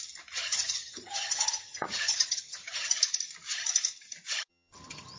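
Floor pump worked by hand, inflating a freshly patched bicycle inner tube: a rhythmic hiss of air with clicks on each stroke, about two strokes a second. The pumping cuts off abruptly about four and a half seconds in.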